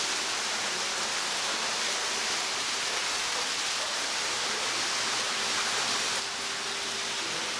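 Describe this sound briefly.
A steady, even rushing hiss of indoor background noise, with no distinct events.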